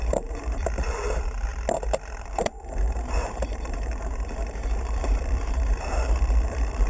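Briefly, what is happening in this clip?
Wind rumbling over an action camera's microphone as a mountain bike gathers speed.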